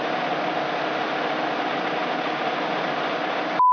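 An engine idling steadily with a low hum. Near the end it cuts off suddenly and a loud steady 1 kHz test tone begins.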